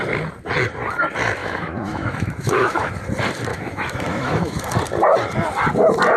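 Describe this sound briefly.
Hog-hunting dogs whining and yelping in short bursts over a caught wild pig.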